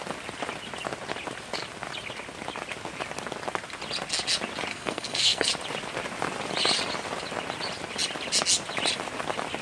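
Rain pattering steadily in a dense crackle of small drop ticks, with a few louder drop hits along the way.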